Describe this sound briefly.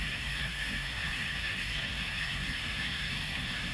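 Steady drone of a vehicle travelling at road speed: engine, tyre and wind noise that stays even throughout.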